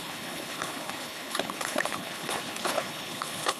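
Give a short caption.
Irregular sharp crackles and crinkles of a crumpled plastic bottle and dry leaves as a long-tailed macaque handles the bottle and steps through the leaf litter, over a steady hiss.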